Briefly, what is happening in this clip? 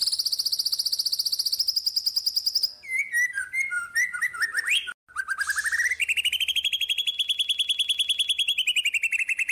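Bornean white-rumped shama singing loudly and almost without a break: long rapid trills and rattling runs of repeated notes, mixed with whistled slides up and down, with short pauses between phrases.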